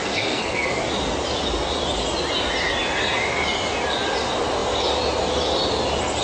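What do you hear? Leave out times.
Forest ambience: scattered short bird calls and chirps over a steady, even background hiss.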